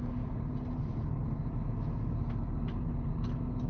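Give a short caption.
Scania truck heard from inside the cab while driving: steady diesel engine drone and road rumble. A thin whining tone rises a little.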